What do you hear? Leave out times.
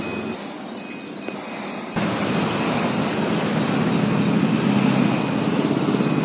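Outdoor ambience: a steady low rumble, like distant traffic, under faint high chirps and a thin steady high buzz.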